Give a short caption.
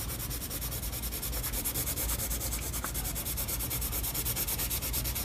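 Pencil graphite shading on paper: faint, rapid back-and-forth scratching strokes that keep going steadily.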